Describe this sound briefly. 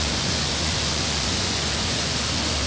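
Heavy rain pouring down: an even, unbroken hiss with a low steady rumble beneath it.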